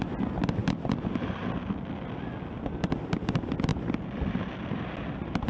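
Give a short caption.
Fireworks display: a continuous barrage of aerial shell bursts, with booming and many rapid crackling reports overlapping without a break.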